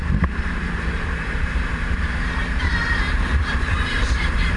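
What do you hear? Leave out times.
Towboat under way at speed: a steady engine and water rush, with a heavy wind rumble on the microphone.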